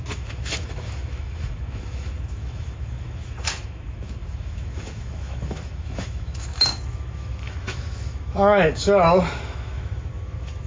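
A few light metal clinks from handling a steel D-ring tie-down and its bolt-on bracket, with one sharper click about six and a half seconds in, over a steady low hum. A brief voice sound comes about eight and a half seconds in.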